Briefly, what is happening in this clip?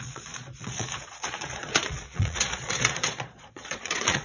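A sheet of origami paper rustling and crackling as hands fold and crease it.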